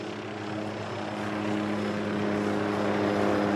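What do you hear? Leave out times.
Helicopter flying overhead.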